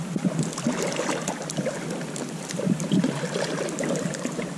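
Footsteps crunching through deep fresh snow: an uneven run of soft crunches and rustles.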